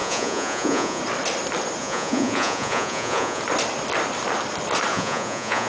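Hoofbeats of a ridden horse walking on the dirt footing of an indoor arena: an uneven series of sharp clicks, about two a second.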